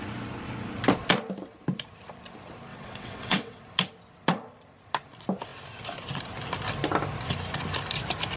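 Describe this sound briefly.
Lumps of charcoal clacking against each other and knocking into a clay charcoal stove as they are loaded in by hand, about ten sharp separate knocks.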